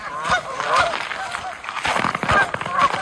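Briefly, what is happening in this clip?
A large flock of Canada geese on open water, honking continually, many short calls overlapping.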